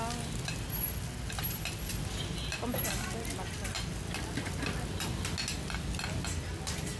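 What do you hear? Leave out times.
Fried rice with beef and egg sizzling in a wok while a metal spatula stirs and scrapes it, striking the pan in quick, frequent clicks over a steady low rumble.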